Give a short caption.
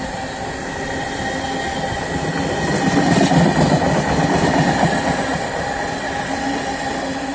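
Empty freight wagons rolling past close by: a continuous rumble and rattle of wheels on rail.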